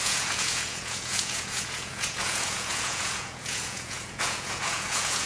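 Crinkling, crackly rustle of a gold-foil hair mask cap being massaged by hand on the head, rising and falling as the fingers work the foil.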